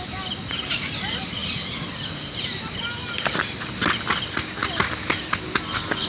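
A quick run of about a dozen sharp metallic clicks and taps, roughly four a second, starts about three seconds in, as the fuel injector of a single-cylinder diesel engine is worked on with a spanner and by hand. Before that, only faint bird chirps are heard in the background.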